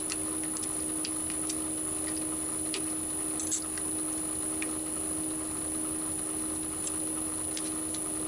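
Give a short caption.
Myford ML7 lathe running with a boring head cutting into an acetal block, a steady hiss of cutting over the motor's hum.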